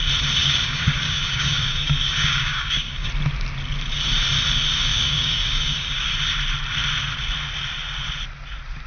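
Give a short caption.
Skis sliding and scraping over packed snow, with wind rumbling on the microphone.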